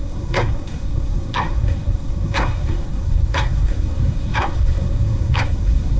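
A clock ticking steadily, one tick a second, over a low rumble.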